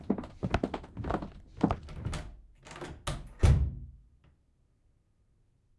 Small group of people leaving a room
A chair scrapes on the floor; three people walk to a door, then open it and close it again. Uses the following sound files:
footstep, feet, walk, leaving, room, footsteps, leave, scrape, close, door, chair, people, walking, steps, open